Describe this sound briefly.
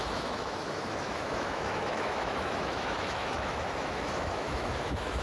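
Small sea waves washing and foaming over flat shoreline rocks, a steady hiss of surf.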